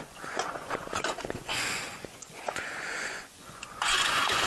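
Footsteps crunching on loose gravel and broken stones, with a few sharp clicks of rock knocking on rock as stones are shifted and set into place on the rough track.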